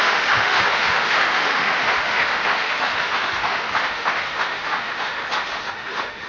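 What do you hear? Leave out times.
Audience applauding.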